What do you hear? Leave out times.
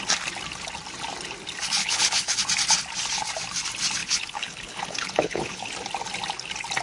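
A small plastic toothbrush scrubbing dirt off a rough quartz crystal in rapid scratchy strokes that come in bursts, with creek water trickling.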